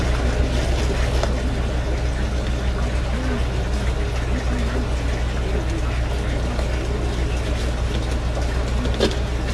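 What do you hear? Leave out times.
Water trickling and splashing steadily down inside a PVC aquaponics grow tower, under a steady low hum.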